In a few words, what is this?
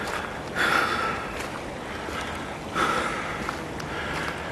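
breathing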